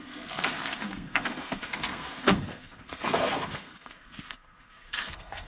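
Nylon truck-bed tent fabric rustling and swishing in irregular bursts as it is pulled up over its poles, with one sharp click about two seconds in.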